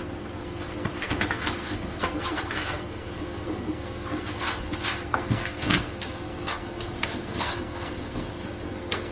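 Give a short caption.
Kitchen clatter from breakfast being made at the counter: dishes and utensils knocking and clinking, with the odd cupboard or drawer sound, over a steady faint hum.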